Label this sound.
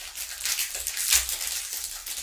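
foil wrapper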